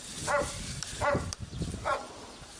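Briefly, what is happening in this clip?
A dog barking repeatedly, about seven sharp barks in two runs with a short pause between them.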